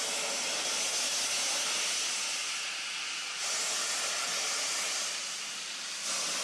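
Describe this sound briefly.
BR Standard Britannia class 4-6-2 steam locomotive, 70013 Oliver Cromwell, getting under way.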